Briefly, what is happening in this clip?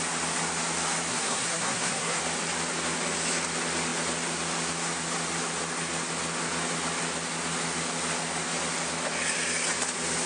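Motorboat engine running steadily under way, with a low, evenly pulsing throb, over the rush of the churning wake and wind.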